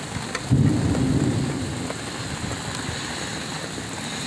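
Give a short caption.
Heavy rain pouring steadily onto wet pavement.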